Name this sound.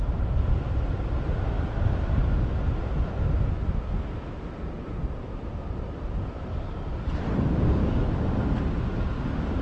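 wind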